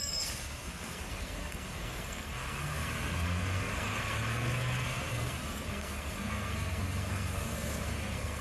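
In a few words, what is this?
vehicle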